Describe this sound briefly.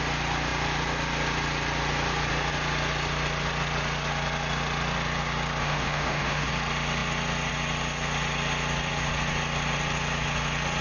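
Small single-cylinder petrol engine running steadily at constant speed, driving a rice thresher as paddy stalks are fed into its drum.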